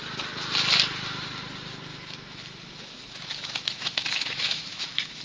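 Dry leaf litter rustling and crackling in short, faint bursts as macaques scamper and wrestle on the ground. There is one burst about half a second in and a cluster of them a little past midway.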